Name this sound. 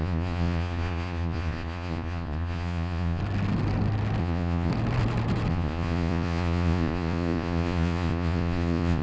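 motorcycle engine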